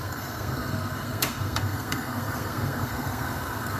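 A metal spoon clicking lightly against a pan a few times near the middle, as crushed garlic paste goes into simmering soup, over a faint steady low hum.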